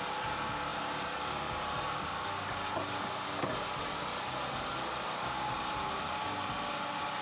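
Fish and sliced onions frying in an aluminium pot: a steady sizzle, with a couple of light clicks of the metal spoon against the pot about two and a half and three and a half seconds in.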